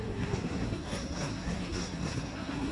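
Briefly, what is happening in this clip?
Regional passenger train of coaches rolling through a station yard: a steady rumble of wheels with clacks over rail joints and points, and brief high wheel squeals now and then.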